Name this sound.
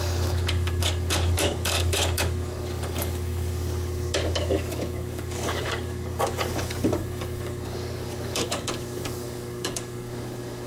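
bolts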